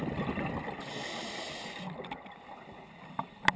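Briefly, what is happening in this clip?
Scuba diver breathing through a regulator.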